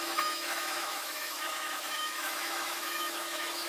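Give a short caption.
Laminator running.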